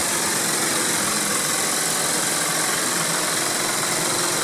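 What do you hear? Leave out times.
Flapping-wing robotic hummingbird buzzing steadily in hovering flight, a loud mechanical whir with a strong high hiss from its drive and wings.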